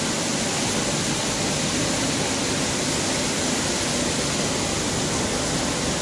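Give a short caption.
Steady rushing noise of rice mill machinery running.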